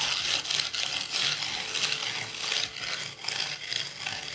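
Wooden float (fratacho) rubbed back and forth over fresh cement repair mortar (Sika MonoTop 615), making repeated scraping strokes. The mortar is being floated level as a base for a thin finishing coat.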